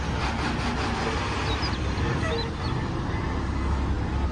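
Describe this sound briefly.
Heavy loaded dump truck driving on a dirt track.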